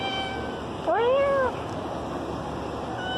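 A domestic cat meowing once about half a second in: a half-second meow that rises and then falls in pitch. A second meow starts right at the end.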